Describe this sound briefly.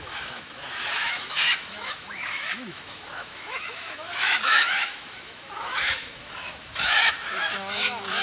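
A flock of macaws, red-and-green and blue-and-yellow, squawking.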